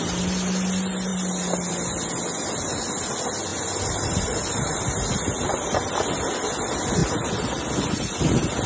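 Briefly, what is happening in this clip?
Pressure washer jet spraying water onto rubber car floor mats.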